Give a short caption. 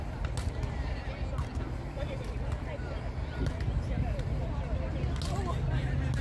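A volleyball being struck by players' hands and arms during a beach volleyball rally.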